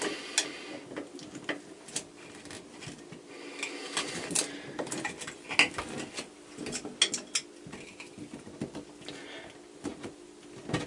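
Pliers and a wrench working an old under-sink water shutoff valve loose: scattered small metal clicks and knocks as the jaws grip and turn it, with a louder clank near the end.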